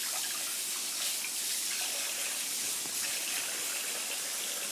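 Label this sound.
water tap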